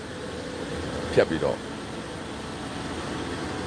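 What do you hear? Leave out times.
A man speaking in short phrases with long pauses between them, over a steady background noise.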